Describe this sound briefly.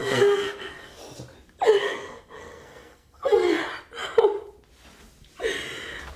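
A woman sobbing hard: a string of wailing cries, each falling in pitch, with gasping breaths between them.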